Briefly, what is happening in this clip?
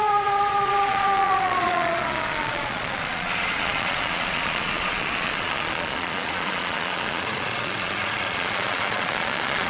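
An emergency-vehicle siren winds down.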